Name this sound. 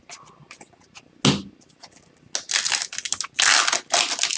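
card pack wrapper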